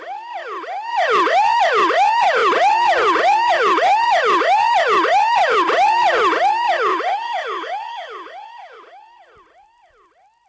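Siren sounded for the ceremonial ribbon cutting, signalling the official opening. A rapid up-and-down wail about twice a second swells loud about half a second in, holds, and fades away over the last few seconds.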